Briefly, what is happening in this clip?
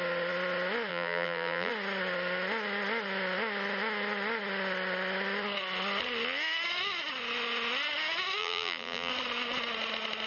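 Traxxas Revo RC truck's small nitro engine, heard close up from on board, revving up and down continuously as the truck is driven.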